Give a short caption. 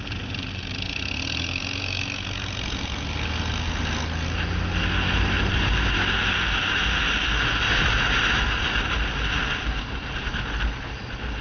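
ATV (quad bike) being ridden along a gravel trail: engine running under way, with wind rushing over the front-mounted camera's microphone.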